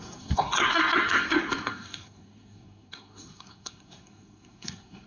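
A child giggling for about a second and a half, then a few faint clicks as he handles and loads a toy Nerf blaster.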